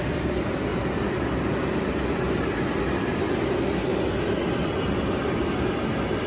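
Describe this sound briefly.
Flexographic printing press running: a steady, even mechanical drone of rollers and drive.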